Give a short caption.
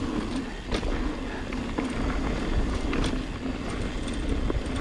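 Ibis Ripmo mountain bike rolling fast down loose, dusty dirt singletrack: a steady rushing rumble of tyres on dirt and air, with scattered rattles and clacks from the bike as it goes over bumps.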